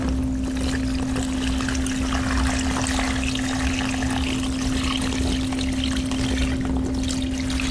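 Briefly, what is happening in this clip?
Brine being poured from a stainless steel bowl into a plastic bag holding a whole chicken.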